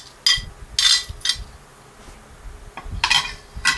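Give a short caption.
A metal spoon clinking and scraping against a plate and a glass mixing bowl while fried leaves are knocked off into the bowl.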